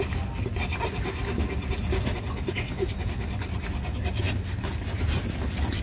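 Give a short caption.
Mother dog panting softly while her newborn puppies nurse.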